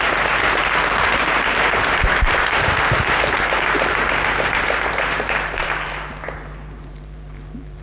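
Audience applauding, a dense patter of many hands clapping that fades out about six and a half seconds in, with a couple of low thumps about two seconds in.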